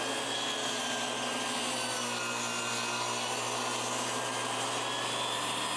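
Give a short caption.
Portable table saw starting up and ripping a rough-sawn sawmill pine board lengthwise, truing it to width. The motor whine sags and wavers under load through the long cut.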